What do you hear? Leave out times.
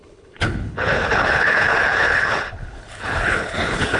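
Muffled sound of seawater heard from inside a GoPro's waterproof housing as it drifts underwater near a sandy seabed. Surges of low rumbling water die down to a quiet stretch.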